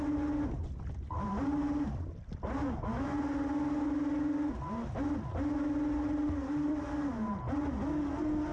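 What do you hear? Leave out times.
Pro Boat Riverine Patrol Boat RC model running flat out, heard from on board: its electric drive motor whines at a steady high pitch. The whine drops away and climbs back several times as the throttle is eased and reopened. Under it runs a constant rush of spray and wind.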